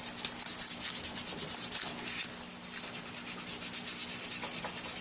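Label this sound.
sandpaper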